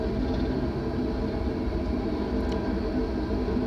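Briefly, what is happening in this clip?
A steady engine drone with a constant low hum, holding the same pitch without rising or falling.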